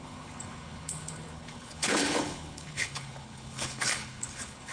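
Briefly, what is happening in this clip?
Small metallic clicks and clinks from a screwdriver working on the metal linkage of a VW Mk4 shifter assembly.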